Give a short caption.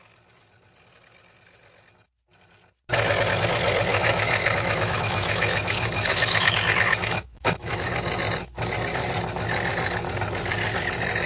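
Scroll saw running with a No. 3 blade at slowed speed, cutting a thin 3/16-inch sheet of balsa: a steady, fast reciprocating clatter.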